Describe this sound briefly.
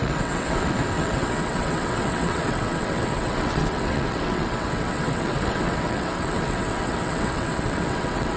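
Firstar 2000 RC motor glider in flight, heard through its onboard camera: a steady rush of wind noise with several thin steady tones and a wavering high whine over it.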